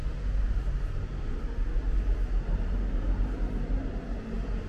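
Road traffic heard as a steady low rumble, with no distinct events standing out.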